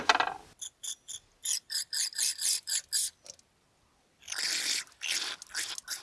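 Aerosol brake cleaner sprayed through its straw in bursts: a quick run of short hisses, then a few longer ones, flushing soot deposits out of a clogged boost-line banjo fitting.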